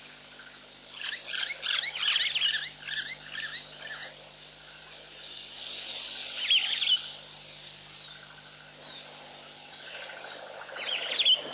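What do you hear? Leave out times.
Wild birds chirping and calling continuously.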